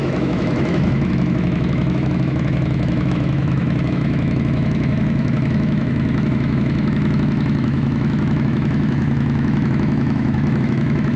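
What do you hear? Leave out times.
2018 Indian Scout Bobber's liquid-cooled V-twin engine idling steadily in neutral just after being started.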